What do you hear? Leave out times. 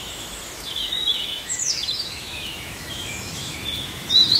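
Several songbirds singing together in a spring woodland chorus.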